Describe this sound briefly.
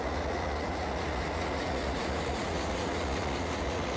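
A consist of Alco diesel locomotives passing close by, their engines running with a steady low drone over the noise of wheels on the rails.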